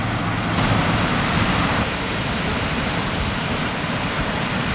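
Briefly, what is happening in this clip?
Steady rush of ocean surf breaking, a continuous wash of noise.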